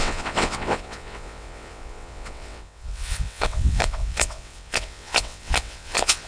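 Knife batoned with a wooden stick to split a small upright stick standing on a wooden block: about eight sharp knocks, two to three a second, beginning about halfway in, several with a short metallic ring from the blade. A soft rustle comes before them at the start.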